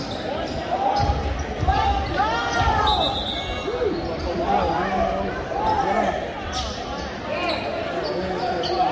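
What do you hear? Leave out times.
A basketball bouncing on a hardwood gym court during play, the impacts repeating irregularly among the voices of players and spectators, all echoing in the large gym.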